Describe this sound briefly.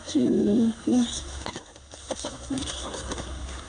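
A woman humming wordlessly.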